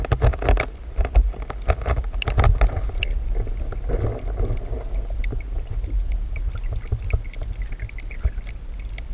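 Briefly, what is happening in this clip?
Muffled underwater sound picked up by a submerged camera: a low water rush with scattered sharp knocks and clicks.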